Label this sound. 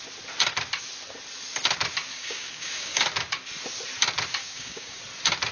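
punch press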